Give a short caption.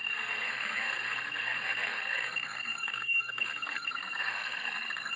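Radio static.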